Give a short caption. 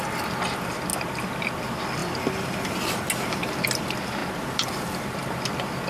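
Steady low hum inside a car cabin, with scattered small clicks and rustles of chewing and of handling paper food wrappers and a plastic water bottle.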